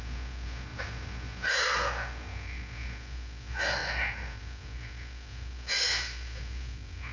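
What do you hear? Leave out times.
A person's forceful breathing out during leg lifts.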